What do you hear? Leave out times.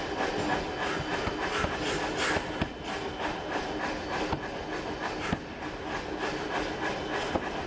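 Anyang C41-150kg pneumatic forging hammer running, its ram striking a red-hot steel ball blank in rapid, evenly repeated blows over a steady machine hum.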